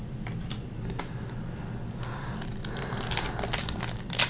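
Plastic wrapper of a Donruss football card pack crinkling as it is picked up and handled, with denser, sharper crackles near the end.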